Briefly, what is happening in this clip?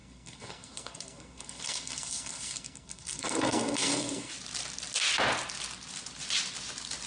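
Plastic wrapping crinkling and rustling as a laptop in a plastic sleeve is lifted out of its cardboard box and slid out of the sleeve.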